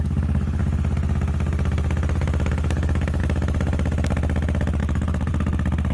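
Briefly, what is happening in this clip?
2013 Kawasaki Ninja 650's parallel-twin engine through a Two Brothers aftermarket exhaust.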